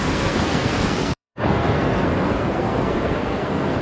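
Reservoir overflow water rushing steadily through a spillway channel, an even, loud wash of water noise. The sound drops out completely for a moment about one and a half seconds in, then carries on.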